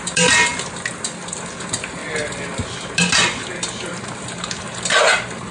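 Spoon stirring beef strips in thick gravy in a large metal pot, with a wet stirring sound throughout and three sharp clanks of the spoon against the pot, roughly every two and a half seconds.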